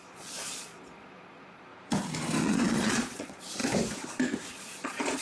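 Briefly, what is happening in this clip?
A cardboard box and its packing being handled and opened by hand.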